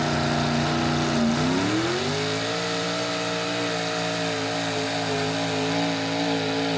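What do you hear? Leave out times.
Single-engine modified pulling tractor's engine under full load, pulling the sled.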